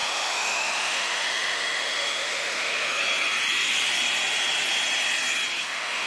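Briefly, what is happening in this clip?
L'Ange Max Volume hot-air brush (blow dryer with a round bristle brush head) running steadily, blowing hot air, with a thin high whine from its fan motor.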